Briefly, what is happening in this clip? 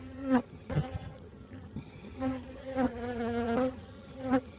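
Honey bees buzzing close past the microphone in several passes over an opened hive, a pitched hum that wavers and swells as each bee flies by; the colony is not terribly happy at being opened.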